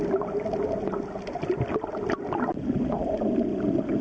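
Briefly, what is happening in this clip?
Underwater sound picked up by a snorkeler's camera: a muffled, rumbling wash of water with scattered clicks and a steady low tone.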